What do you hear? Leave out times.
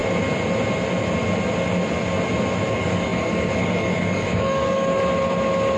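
11 kW screw air compressor running with a steady drone.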